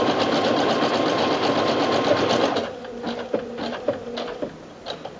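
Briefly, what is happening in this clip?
Brother Innov-is F420 computerised sewing machine stitching a buttonhole at a rapid, even stitch rate.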